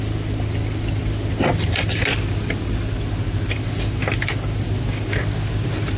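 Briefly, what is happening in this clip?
Sheeted balsa wood wing panel being handled, slid and pressed on a tabletop.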